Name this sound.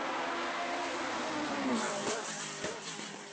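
race car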